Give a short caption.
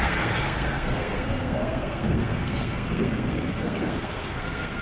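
Road traffic: low engine rumble of street vehicles.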